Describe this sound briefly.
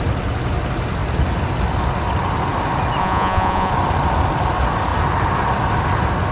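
Steady low rumble of wind and a vehicle engine running nearby.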